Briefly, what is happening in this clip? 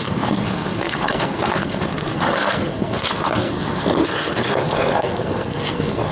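A trowel scraping and smearing wet cement mortar onto brickwork in short, irregular strokes.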